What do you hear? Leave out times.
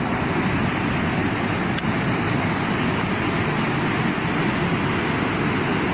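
Steady rushing of flowing water, a loud even roar.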